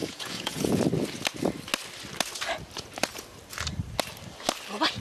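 A stick whacking a catfish on the ground to kill it: about eight sharp, short blows, unevenly spaced, with grass and dirt rustling between them.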